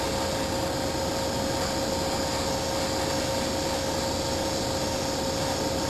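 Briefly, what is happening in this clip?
Hobby spray booth's exhaust fan and the airbrush's air running together: a steady rushing hiss with a constant hum.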